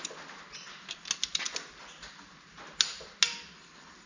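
Torque wrench ratchet and socket on connecting-rod nuts: a scatter of small metallic ratchet ticks and clicks, with two sharper clinks about three seconds in, as the nuts are turned through their final quarter turn after torquing.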